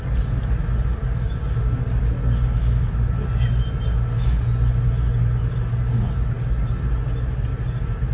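Steady low rumble with a faint high hum above it, unbroken and without clear events.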